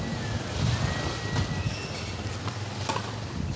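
Tennis ball struck by rackets in a doubles rally on a hard court: a sharp pop right at the start and another about three and a half seconds later, over a low steady rumble.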